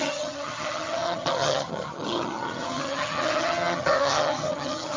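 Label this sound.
sports car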